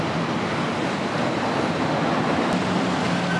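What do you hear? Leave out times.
Street traffic at a busy city intersection: a steady wash of road noise with the low hum of bus and car engines.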